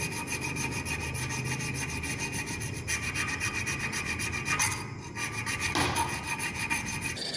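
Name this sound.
file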